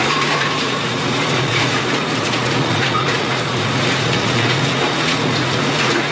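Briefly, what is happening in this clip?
Large mobile wood shredder running steadily under load, its engine humming low while stumps and roots are crunched and ground up.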